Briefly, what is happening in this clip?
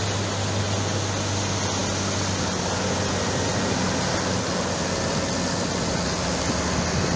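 A motorboat engine runs with a steady low drone over the noise of wind and water.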